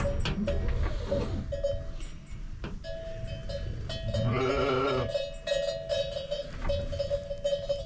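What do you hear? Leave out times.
Metal bells on penned goats and sheep ringing and clinking steadily as the animals move.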